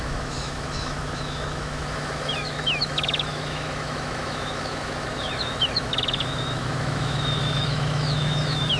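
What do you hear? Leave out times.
Birds calling again and again with short high chirps and quick downward whistles, over the steady low hum of an idling vehicle engine.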